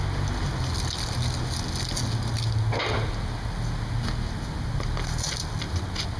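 Barred Rock hen dust bathing in loose dirt: faint scattered patter and crackle of dirt and feathers as she shuffles and digs, with one louder brief rustle about two and a half seconds in.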